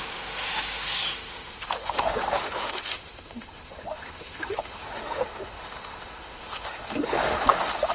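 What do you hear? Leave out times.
Canoe paddled through a narrow, grassy creek: paddle strokes swishing and dripping in the water, and grass and reeds brushing along the hull.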